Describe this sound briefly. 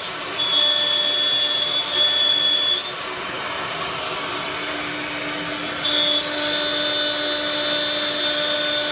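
A four-spindle CNC router's spindles run while the bits rout a wood panel.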